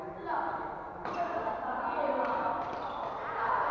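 A badminton racket hitting a shuttlecock with one sharp crack about a second in, with spectators chattering throughout.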